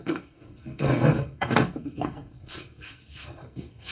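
A few dull knocks and scrapes of a ceramic plate against a frying pan as the pan is lifted off the gas hob and turned over onto the plate, the loudest clatter about a second in.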